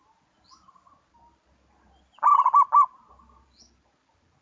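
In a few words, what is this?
dove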